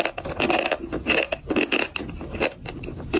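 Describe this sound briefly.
Dry chalk being bitten and chewed right at the microphone: a continuous run of crisp crunches and crumbly crackles.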